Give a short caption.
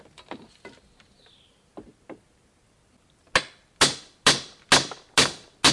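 A wooden stake being hammered.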